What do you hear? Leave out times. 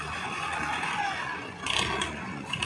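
A front-loader tractor's engine running and revving as the loader digs into and lifts wet clay, swelling several times under load. A steady whine that wavers in pitch runs over the engine.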